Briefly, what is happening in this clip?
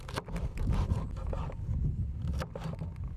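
A kitchen knife chopping green peppers on a wooden cutting board, the blade knocking on the wood in quick, irregular taps.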